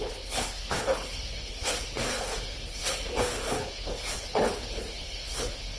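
Body filler being mixed with hardener: a spreader scraping and folding the filler across a mixing board in irregular strokes, with the sharpest scrape nearly four and a half seconds in.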